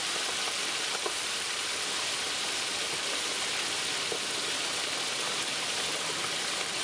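Hot oil sizzling and bubbling steadily in a large iron kadai as chicken pieces deep-fry, a steady hiss like rain, with a couple of faint clicks.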